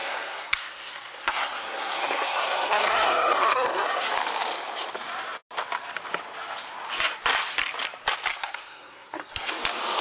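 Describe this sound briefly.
Skateboard wheels rolling on smooth concrete, the rolling noise swelling and fading over several passes, with sharp clacks and knocks of the board on tricks and landings.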